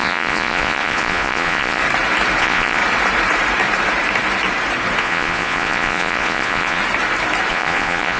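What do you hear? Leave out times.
Large arena crowd applauding steadily.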